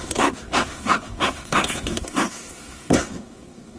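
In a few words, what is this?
bee smoker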